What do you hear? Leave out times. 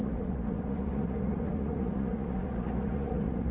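Steady rush of wind and road noise on a camera riding on a racing bicycle at speed.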